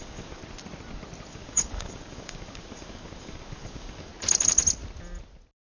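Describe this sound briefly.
Black-capped chickadees calling: faint, high, thin notes scattered throughout.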